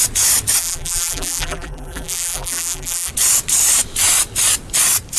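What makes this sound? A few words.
spray can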